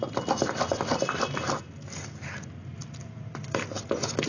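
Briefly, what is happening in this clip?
Metal spoon stirring a thick, wet ground chana dal paste in a steel bowl, scraping and clinking against the bowl in quick strokes. The stirring comes in three spells with short pauses between.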